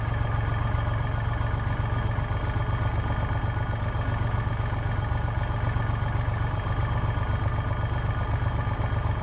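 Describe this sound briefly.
Tractor engine running steadily as the tractor drives along, heard close up from its own bonnet. The engine note stays at a constant pitch with no change in revs.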